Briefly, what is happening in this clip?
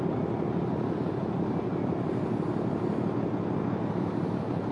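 Steady low drone of a RO-RO car carrier's engines and thrusters as the ship manoeuvres away from the quay, an unchanging hum with no sudden sounds.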